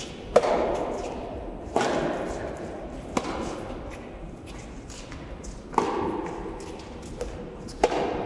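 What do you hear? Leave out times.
Soft tennis rally.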